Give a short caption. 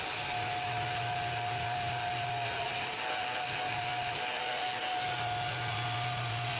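Electric marble-working tools running steadily as a marble piece is ground and shaped: first a hand-held grinder.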